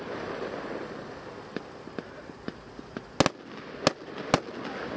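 Consumer aerial fireworks going off: faint crackling, then sharp bangs of shots bursting overhead, a close pair about three and a half seconds in followed by single bangs about every half second.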